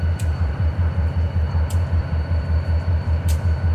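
NYSW diesel locomotive idling: a steady low rumble that pulses about six to seven times a second. Faint sharp ticks come about every second and a half.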